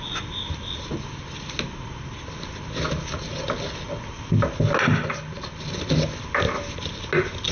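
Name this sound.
fuel lines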